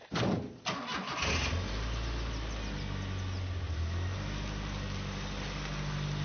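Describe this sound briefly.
Volkswagen Vanagon camper van.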